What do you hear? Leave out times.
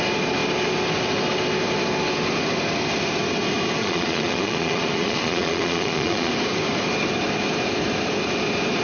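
Case IH combine harvesters running steadily while harvesting wheat.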